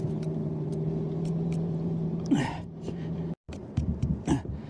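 A steady low engine hum, with light ticks and scrapes of a stick stirring thick sealant in a metal can. The hum cuts off abruptly a little past halfway. Short knocks and a breathy vocal sound follow.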